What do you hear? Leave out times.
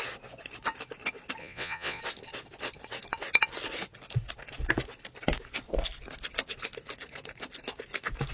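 Close-miked eating sounds: wet chewing and mouth noises over rice, with chopsticks and spoons clinking and scraping against ceramic and glass bowls in quick, irregular clicks.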